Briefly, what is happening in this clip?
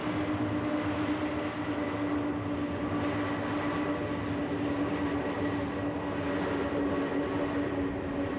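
Boeing 747-400 Freighter's four jet engines running steadily during its roll on the runway, a broad roar with a steady whine on top.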